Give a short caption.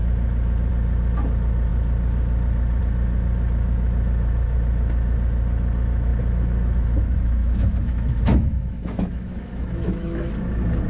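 JCB 531-70 telehandler's diesel engine heard from inside the cab, running steadily.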